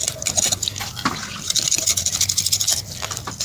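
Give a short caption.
Tilapia being scaled by hand on a rough stone slab: rasping scrapes of fish and blade against the stone.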